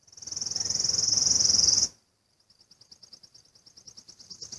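An insect trilling high in rapid pulses. A loud buzz swells for about a second and a half and cuts off abruptly, with a rush of low noise under it. After a short gap a ticking trill starts up again and grows louder.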